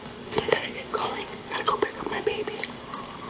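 Close-miked chewing of a grilled chicken wrap: soft wet mouth clicks and smacks, starting about half a second in.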